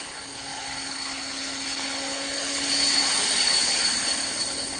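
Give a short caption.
Electric KDS Innova 550 RC helicopter on KBDD main blades running at flight speed: a steady rotor hum under a high motor-and-gear whine. It lifts off and flies back and forth, the sound swelling and fading several times as it passes.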